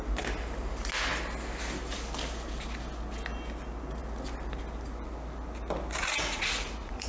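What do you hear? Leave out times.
Brown gummed paper tape being unrolled from its roll and handled on a table: sparse light clicks and rustles.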